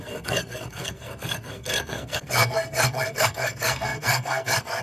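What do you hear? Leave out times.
A file rasping hickory wood on an axe handle in quick repeated strokes, with a few short pauses.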